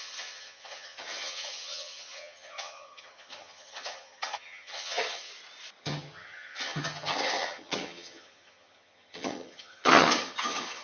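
Kitchen handling sounds as food containers are put away: scattered clicks, knocks and rustles, with louder clattering bursts near the end.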